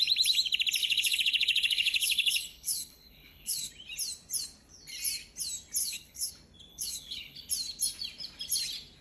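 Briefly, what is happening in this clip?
Domestic canary singing.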